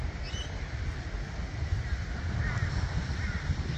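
A few bird calls, short looping cries about halfway through and again near the end, over a steady low rumble.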